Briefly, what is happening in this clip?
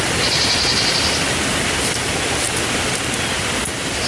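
Steady rushing wind noise.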